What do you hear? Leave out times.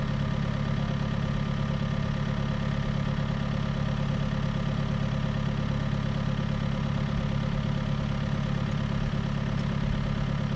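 John Deere tractor's diesel engine idling steadily while the tractor stands still.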